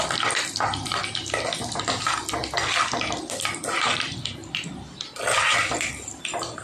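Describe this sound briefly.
Ingredients sizzling and frying in hot oil in a clay pot.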